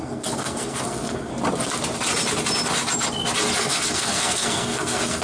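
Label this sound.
sandpaper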